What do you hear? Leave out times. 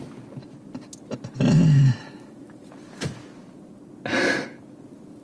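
Low steady car-cabin hum with a few small ticks.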